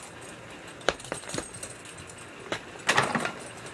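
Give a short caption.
Boxing-glove punches landing on a hanging heavy bag in irregular flurries, with the bag's chain jingling on the hits, over a steady low hum.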